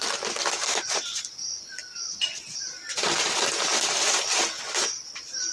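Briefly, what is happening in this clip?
Newspaper rustling and crinkling as hands fold and press it around peaches packed in a cardboard box, in three bursts.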